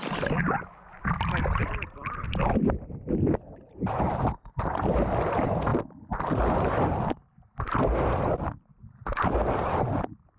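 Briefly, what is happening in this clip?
Water rushing steadily.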